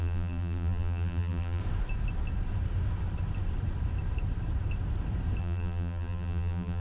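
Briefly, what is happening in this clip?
Steady low rumble of wind on the microphone and tyre noise from a road bike coasting downhill on smooth asphalt.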